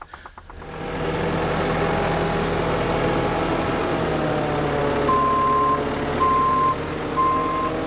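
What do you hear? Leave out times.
JCB telehandler's diesel engine running under varying load, its pitch shifting a few times.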